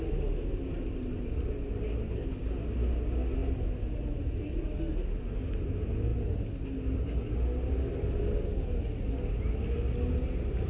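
A vaporetto's diesel engine running with a loud, steady low rumble, its pitch wavering slightly as the boat comes alongside a landing stage.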